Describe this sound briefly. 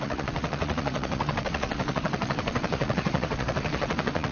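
A steady motor drone with a fast flutter.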